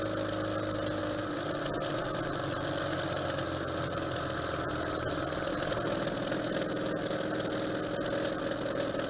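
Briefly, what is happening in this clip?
Ural motorcycle's flat-twin engine running steadily on the road, heard from a camera mounted on the bike with wind and road noise.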